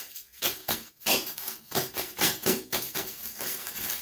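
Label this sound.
faucet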